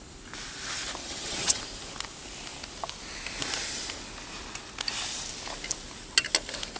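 A hooked fish being brought in and landed on the bank: short rustling swishes and scattered light knocks as it flaps about and the rod and line are handled, with a few sharper knocks near the end.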